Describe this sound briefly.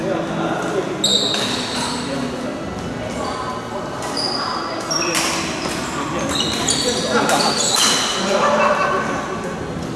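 A badminton doubles rally in a large echoing hall: irregular sharp racket strikes on the shuttlecock and quick footwork on the court. Indistinct voices are heard in the background.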